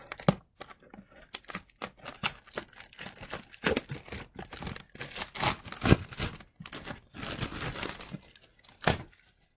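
Plastic shrink-wrap being torn and crinkled off a cardboard trading-card box, an irregular run of crackling rustles and tears.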